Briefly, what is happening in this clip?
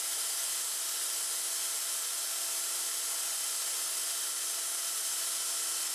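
Bench-mounted belt sander running steadily with a constant motor hum, grinding the edge of a steel plate to take a little off.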